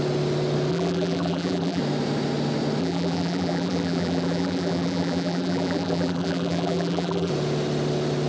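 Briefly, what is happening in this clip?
Mooney 201's four-cylinder Lycoming IO-360 engine and propeller droning steadily at cruise power, heard from inside the cabin together with the rush of air over the airframe.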